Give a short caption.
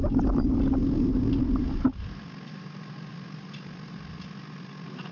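Steady rumble of wind and rolling noise on a bike-mounted camera during a ride.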